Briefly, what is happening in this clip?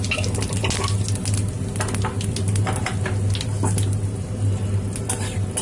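Panch phoron, bay leaves and dried red chillies sizzling in hot oil and ghee in a kadai, with a metal spatula scraping and clicking against the pan as the spices are stirred. A low steady hum runs underneath.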